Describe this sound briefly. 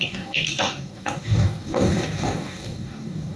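Hands working a white plastic dump-valve part against a BCD's nylon fabric.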